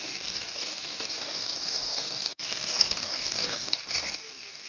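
Battery-powered plastic toy train (Thomas the Tank Engine) with its motor whirring, along with small plastic clicks and rattles against the plastic track after it tips over.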